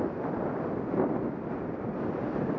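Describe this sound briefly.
Airflow rushing over the camera microphone during a fast speedwing flight: a steady, even rush of wind noise.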